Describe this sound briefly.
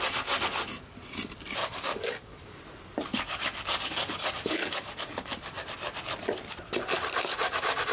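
Vegetables rasped on a metal box grater and carrots scraped with a kitchen knife: runs of quick rasping strokes with short pauses.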